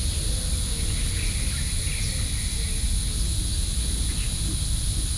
Hsing Tian Kong, Beitou - in front of the temple
in front of the temple Sony PCM D50 + Soundman OKM II